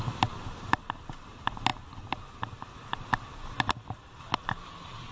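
A bicycle riding over a rough concrete street: sharp, irregular clicks and rattles about three times a second over a low rumble of tyres and wind.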